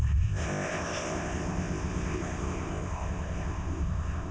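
Pickup truck engines running at idle, heard from inside a stopped truck's cab. A deep steady rumble, with a second engine note and more noise joining about half a second in.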